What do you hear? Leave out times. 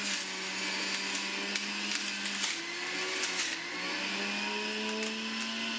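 Breville centrifugal juicer running while juicing apple pieces.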